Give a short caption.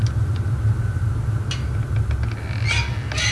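Dark ambient outro of a metal track.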